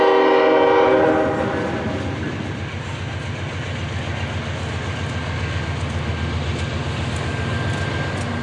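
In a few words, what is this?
train horn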